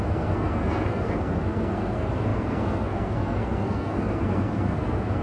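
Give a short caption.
A large engine running steadily, a continuous low drone with no change in speed.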